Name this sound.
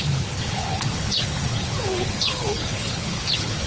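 chick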